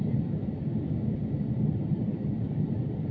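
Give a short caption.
Steady low rumble of an airliner's cabin in flight: engine and airflow noise heard from inside the fuselage, unchanging in level.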